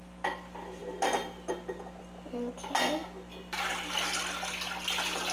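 A few sharp clinks and knocks at a stainless steel saucepan and its lid, then, from about three and a half seconds in, a steady pour of water from a plastic pitcher filling the pot.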